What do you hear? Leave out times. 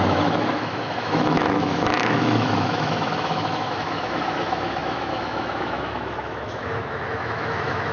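Diesel engines of Scania semi-truck tractor units driving past one after another. The first swells loudly as it accelerates past, and its engine note and a high whistle fall away as it goes.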